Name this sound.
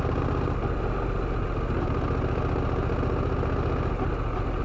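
motorcycle engine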